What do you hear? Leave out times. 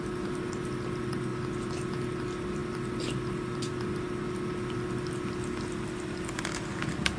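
A cat licking a frozen sherbet treat.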